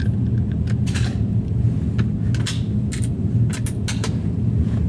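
A steady low hum under a dozen or so light, scattered clicks and ticks; no shot is fired.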